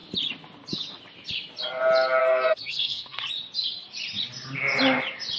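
A sheep bleats once for most of a second, about one and a half seconds in, and gives a weaker bleat near the end. Small birds chirp in the background.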